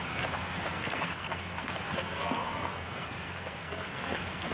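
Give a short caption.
A black Labrador and a boxer wading and splashing in a muddy puddle.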